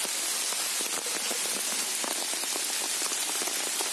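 Steady rain falling on trees and wet leaf litter, a constant hiss dotted with many small drop ticks.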